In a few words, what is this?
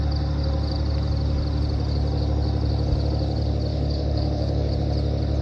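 crow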